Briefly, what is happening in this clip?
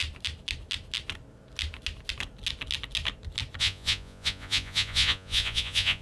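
Typing on a Qwertykeys Neo80 mechanical keyboard fitted with HMX Cloud linear switches and GMK keycaps: quick runs of keystroke clacks.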